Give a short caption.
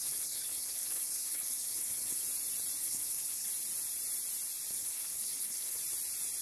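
Steady high hiss of steam escaping from an aluminium pressure cooker's weighted valve while it cooks under pressure on a gas burner.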